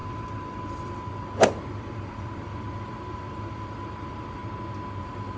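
Pot of water at a rolling boil on an electric coil stove with dry fettuccine sinking into it: a steady bubbling noise with a low hum and a thin steady high tone, and one sharp knock about one and a half seconds in.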